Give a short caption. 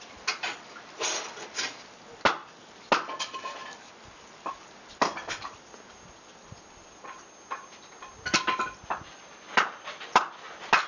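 Scattered sharp knocks and clatters.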